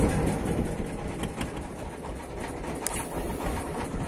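Small wooden fishing boat's inboard engine running steadily.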